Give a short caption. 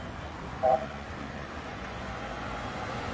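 Road traffic: cars driving past on a wide road.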